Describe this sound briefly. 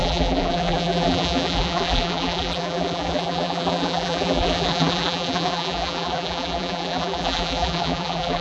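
Whitewater rapids rushing steadily, with wind buffeting the microphone.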